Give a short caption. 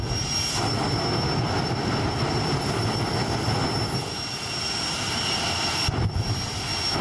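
Jet dragster's turbine engine running with a steady high whine.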